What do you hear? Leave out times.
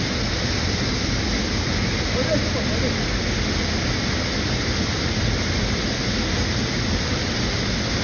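Steady rushing roar of falling water in a rocky gorge.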